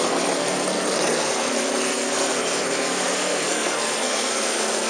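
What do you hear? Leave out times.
Rush of wind on the microphone at expressway speed, with a Honda NC700's 670 cc parallel-twin engine running underneath. The engine's pitch holds steady.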